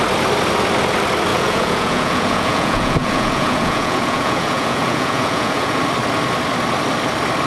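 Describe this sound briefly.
BMW E39 M5's V8 engine idling, with the replacement variable-speed auxiliary electric fan spinning in front of the radiator, a steady rush of air over the engine hum.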